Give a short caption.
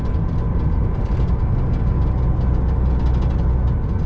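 Truck's diesel engine running steadily as the truck drives down the road, heard from inside the cab.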